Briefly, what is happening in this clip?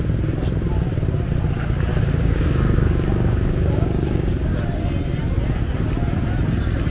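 Seafront street ambience: a steady rumble of traffic and motorbike engines.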